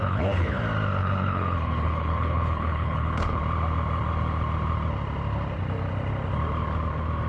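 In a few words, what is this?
motorcycle engine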